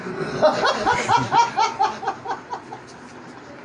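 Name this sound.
laughter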